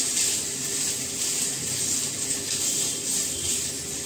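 Shredded chicken stir-frying in hot oil in a nonstick pan: a steady sizzle, with the light scrape and tap of a wooden spatula stirring it.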